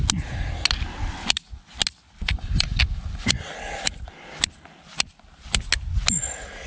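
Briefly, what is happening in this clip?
A Cold Steel SR1 tanto folding knife's steel tip repeatedly stabbed and hammered into a stone block.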